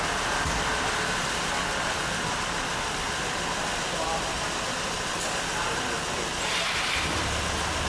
Taishan District, New Taipei City - Environmental sounds on the street
Environmental sounds on the street, Traffic Sound, Zoom H6
New Taipei City, Taiwan, 31 December 2013